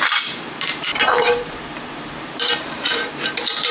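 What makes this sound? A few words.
grill parts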